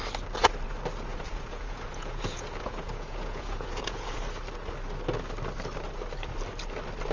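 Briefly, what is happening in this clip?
Eating sounds close to the microphone: chewing, with a plastic fork scraping and tapping in a styrofoam takeout container and the container creaking as it is handled, in scattered clicks and crackles. Behind them runs a steady patter of rain on the car.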